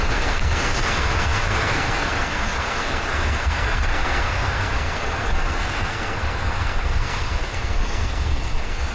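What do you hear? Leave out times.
Rushing whitewater around a kayak running a steep rapid, with water splashing and buffeting the microphone.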